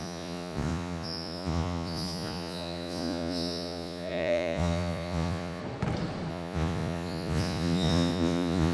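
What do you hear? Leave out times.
Basketball being dribbled and bouncing on a hardwood court, with short high-pitched squeaks of sneakers on the floor and indistinct players' voices, all in a reverberant gym.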